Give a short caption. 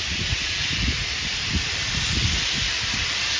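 Steam locomotive releasing steam.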